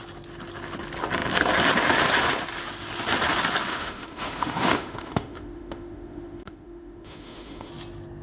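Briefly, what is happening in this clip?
Dried hibiscus flowers poured from a crinkly foil bag into a ceramic bowl.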